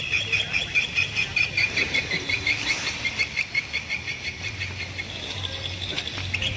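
Continuous high-pitched chirping from wildlife, in rapid pulses, with a faint low hum beneath.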